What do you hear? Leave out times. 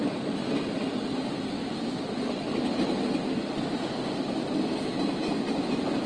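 Freight train of autorack cars rolling steadily past, a continuous rumble of steel wheels on the rails.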